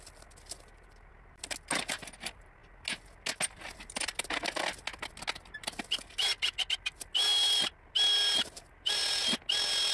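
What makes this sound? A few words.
power tool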